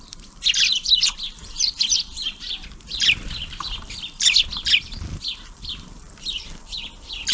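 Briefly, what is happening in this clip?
Small birds at a winter feeder chirping and calling.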